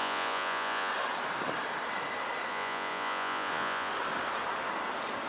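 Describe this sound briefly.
Articulated tram rolling along street rails.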